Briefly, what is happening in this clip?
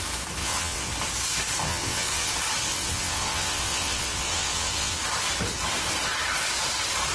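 Food sizzling as it fries in oil in a pan, with a utensil stirring and scraping in the pan.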